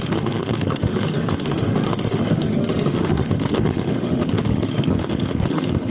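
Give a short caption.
Mountain bike rolling fast down a dirt trail: a steady rumble of knobby tyres and a rattling bike, with sharp clicks and knocks scattered throughout and wind buffeting the microphone.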